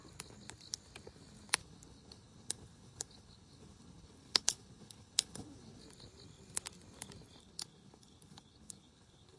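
Wood fire in a round steel fire pit crackling, with sharp pops at irregular intervals, the loudest two close together about four and a half seconds in. Insects chirp steadily in a regular pulsing rhythm behind it.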